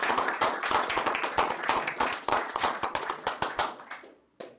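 A small group of people applauding with rapid hand claps, thinning out and dying away about four seconds in.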